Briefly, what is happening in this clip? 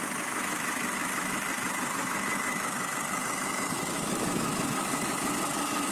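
Nissan YD25DDTi 2.5-litre four-cylinder turbodiesel running steadily at idle on a mechanical injection pump fitted in place of its original fuel system.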